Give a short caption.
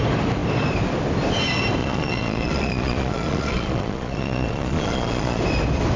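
Tobu Railway limited express Ryōmō crossing the steel Sumida River railway bridge. Steel wheels squeal in a cluster of high steady tones that grow louder.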